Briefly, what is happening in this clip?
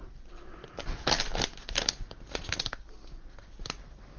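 Small packaging packet crinkling and tearing as it is handled and opened by hand, in several bursts of crackly rustling.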